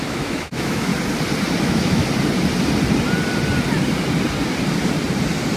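Ocean surf breaking on a beach, a steady wash of noise, with wind buffeting the microphone. There is a very brief dropout in the sound just under half a second in.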